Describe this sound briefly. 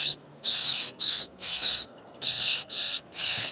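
Nestlings in a nest box screaming for food.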